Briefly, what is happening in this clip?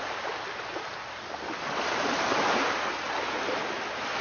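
Ocean surf: waves washing in and drawing back in several slow swells.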